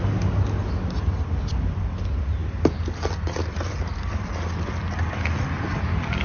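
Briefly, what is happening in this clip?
Ladle stirring thick curry in an aluminium pot, scraping and knocking against the metal.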